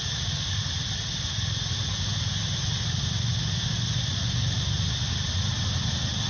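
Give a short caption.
Steady high-pitched drone of an insect chorus, over a low steady rumble.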